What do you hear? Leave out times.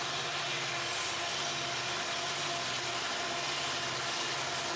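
Diesel freight locomotives running, a loud steady drone with several held engine tones over a wide rumble of train noise.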